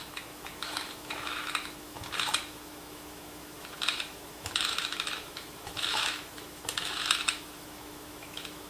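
Small plastic RC car drivetrain parts being handled during differential greasing, clicking and clattering in short bursts.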